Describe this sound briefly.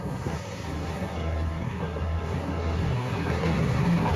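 JR Shikoku 2700 series diesel express train approaching and passing close by, its diesel engines running and its wheels rumbling on the rails, growing steadily louder.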